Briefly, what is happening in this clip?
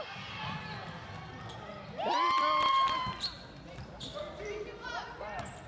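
Basketball game in a gym: spectators shouting and calling out, with a ball bouncing on the hardwood floor.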